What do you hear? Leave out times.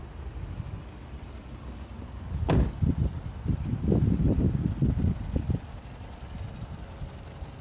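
Two sharp clicks of a car's interior being handled.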